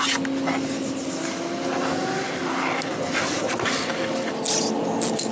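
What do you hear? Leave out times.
A low vehicle hum whose pitch shifts a little, under soft rustles and taps of hands pressing a chrome trim strip onto plastic door cladding.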